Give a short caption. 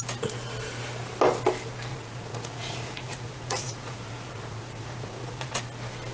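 A few light clicks and taps from handling nail tools at a cup of water on a tabletop.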